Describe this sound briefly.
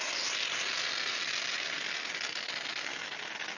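Aerosol can of Great Stuff expanding foam spraying through its straw nozzle.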